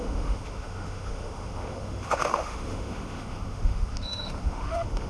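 Low wind rumble on the microphone over open water. Near the end come a few short calls that rise and fall in pitch.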